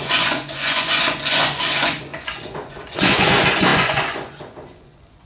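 Old REO small engine running roughly with a metallic clatter, surging loudly about three seconds in and then dying out about a second later. The owner suspects a sticking carburettor float is flooding it.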